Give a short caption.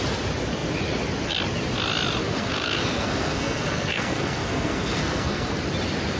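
Surf washing steadily with wind on the microphone, and about eight short harsh bird calls scattered through it.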